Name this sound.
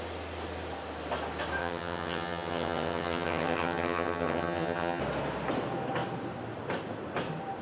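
diesel train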